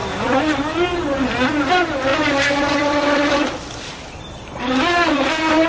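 Brushless electric RC speedboat motor whining, its pitch rising and falling repeatedly. The whine drops away about three seconds in and picks up again a second later.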